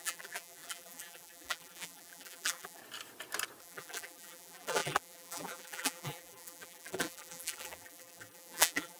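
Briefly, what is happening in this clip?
Irregular small clicks and taps of hand wiring work: a screwdriver fastening wire into a power adapter's screw terminals, and hands handling the plastic case and its parts.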